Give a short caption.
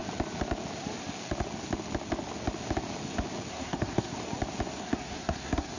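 Ground fountain firework spraying sparks: a steady hiss over dense, irregular crackling.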